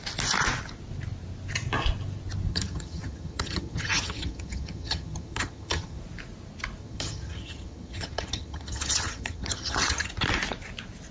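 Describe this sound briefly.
Hands squishing and stretching slime, making irregular sticky crackles and small pops.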